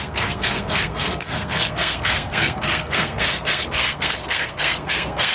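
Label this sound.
fire extinguisher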